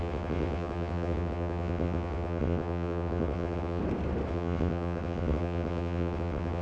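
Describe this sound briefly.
Steady road and tyre noise with engine hum inside a car driving on a wet road in the rain.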